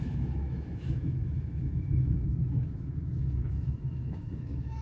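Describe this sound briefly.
Inside the passenger compartment of an SBB RABe 511 RegioDosto (Stadler KISS) double-deck electric train in motion: a steady low rumble of wheels on track that swells and eases.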